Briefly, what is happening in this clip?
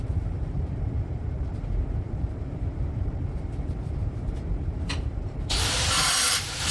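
Tiler's hand tools scraping and tapping on tile and mortar: scattered faint scrapes and knocks over a steady low rumble.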